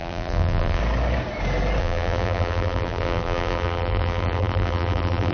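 Diesel engine of a Tatra truck-trial truck running hard under load as it climbs over a dirt mound, its pitch rising near the end.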